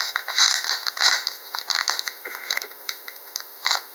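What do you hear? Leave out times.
Foil wrapper of a Pokémon booster pack being torn open and crinkled by hand.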